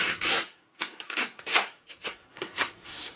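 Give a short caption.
R-Tech foil-faced foam board insulation scraping and squeaking against the wooden floor framing as a tight-fitting piece is pressed and worked into place by gloved hands, in many short, irregular rubs.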